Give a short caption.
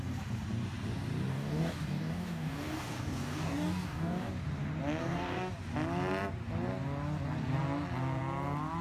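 Toyota AE86 Corolla's four-cylinder engine revving up and down over and over as the car drifts on a wet skid pan.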